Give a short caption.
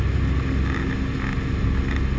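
Aircraft engines droning steadily, heard from inside the transport plane's cabin with a rush of air noise.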